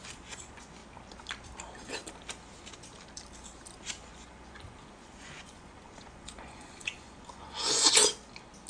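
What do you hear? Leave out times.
Close-miked eating sounds: soft, wet chewing and mouth clicks from spoonfuls of golden kiwi flesh scooped out of the skin.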